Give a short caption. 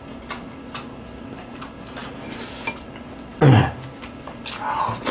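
A person eating: faint chewing and chopsticks clicking on dishes.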